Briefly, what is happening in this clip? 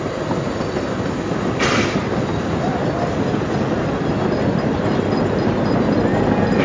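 A Puffing Billy narrow-gauge train coming downhill and rolling past, its rumble growing steadily louder, with a few short bursts of noise along the way.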